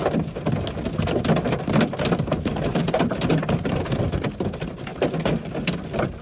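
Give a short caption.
Heavy rain of very large raindrops, not hail, pattering hard with dense, rapid drop impacts.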